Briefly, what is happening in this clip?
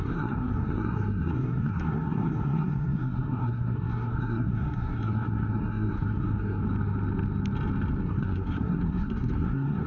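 Kawasaki KVF650 ATV's V-twin engine running as it rides a trail, its pitch rising and falling several times with the throttle.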